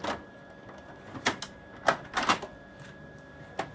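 Sharp plastic clicks and clacks from a Kyocera 5551ci copier's paper cassette as its paper guides are moved and set: about six clicks, some in quick pairs.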